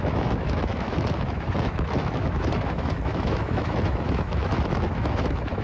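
Wind buffeting the microphone on a moving two-wheeler, a loud steady rush with road and engine noise underneath.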